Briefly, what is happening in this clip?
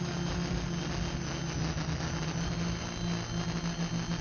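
Multirotor drone's electric motors and propellers buzzing steadily in flight, heard up close from the camera mounted on the drone itself.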